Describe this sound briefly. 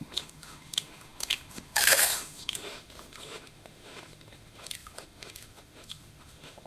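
Close-miked eating of crispy deep-fried snacks.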